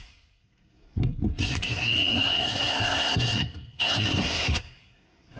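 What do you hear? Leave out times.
Power drill boring out a hole for a pipe. It runs in several short trigger bursts.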